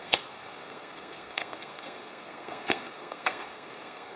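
Paper trading cards being handled and flicked from one to the next: a few short, sharp card clicks over a steady faint hiss, the clearest about a third of a second in and twice near the three-second mark.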